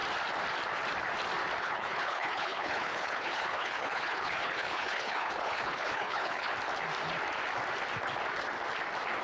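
Audience applauding: many people clapping together, dense and steady throughout.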